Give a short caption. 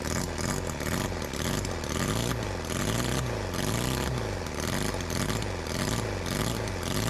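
Holt H75 four-cylinder model engine running on alcohol through a vaporizer carburetor, revved up and down again and again as the throttle is blipped by hand.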